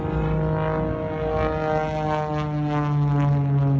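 Engine and propeller of a small aerobatic plane running, one steady note whose pitch falls slowly throughout.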